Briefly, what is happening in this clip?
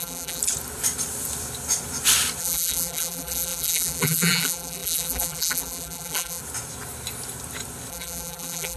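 Close-miked eating sounds of bossam pork and ramen: chewing and biting, with chopsticks clicking against the bowls and plastic food containers many times.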